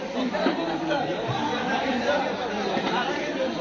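Background chatter of several people talking at once, overlapping and unintelligible, at a steady level.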